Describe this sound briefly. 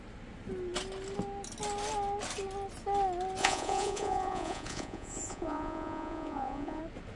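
A child humming a little tune in held, stepping notes, with scattered clicks and clatter of plastic Lego bricks being pressed together and rummaged in a drawer.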